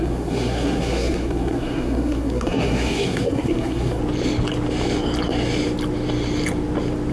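A person chewing a mouthful of Braunschweiger, a soft liver sausage: quiet, wet mouth sounds with a few faint clicks and no crunch, over a steady low hum.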